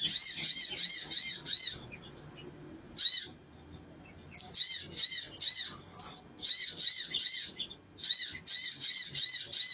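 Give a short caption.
Male olive-backed sunbird singing.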